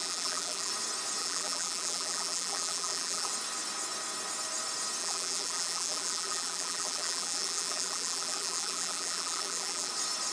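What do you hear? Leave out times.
Small benchtop metal lathe running steadily with a gear whine, turning an aftermarket Stihl MS 660 chainsaw cylinder held in its chuck.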